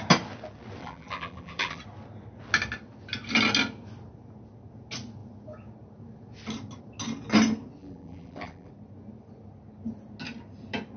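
Ceramic bowls and plates clinking and knocking against each other and the dishwasher's wire rack as they are set in one by one: irregular clatters, the loudest about half a second in, three and a half seconds in and seven and a half seconds in.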